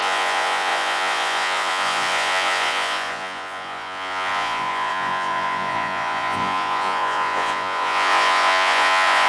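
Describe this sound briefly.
Caterpillar 3406B inline-six diesel of a 1990 White GMC Volvo semi truck idling steadily.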